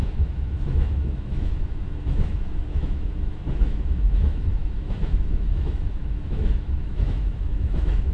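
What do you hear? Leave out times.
Cabin running sound of a JR Hokkaido KiHa 150 diesel railcar, powered by a Komatsu 450 PS turbo diesel engine, travelling at around 60 km/h: a continuous low rumble of engine and wheels, with rail-joint clicks at regular intervals.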